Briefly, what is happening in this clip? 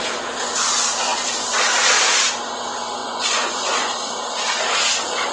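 Water spraying from a hose nozzle onto a car body: a continuous hissing spray that rises and falls in loudness.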